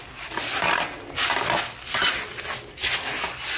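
Crushed cookie crumbs and melted butter being stirred and scraped in a bowl: repeated gritty scraping strokes, about two a second.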